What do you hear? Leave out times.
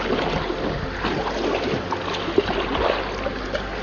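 Paddling a packraft: irregular paddle splashes and water lapping against the inflatable boat, with wind rumbling on the microphone.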